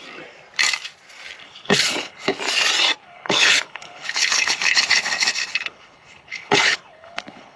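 Gravel and small stones scraping and rattling in about six short bursts, with small clicks between, as loose dirt is raked and picked through.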